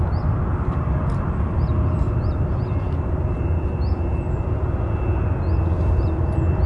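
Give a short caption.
Airbus A340-642's four Rolls-Royce Trent 556 turbofans on final approach: a steady low rumble that slowly grows louder.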